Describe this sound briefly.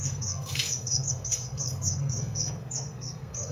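A flock of zebra finches calling in an aviary.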